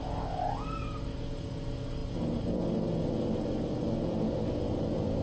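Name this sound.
kitten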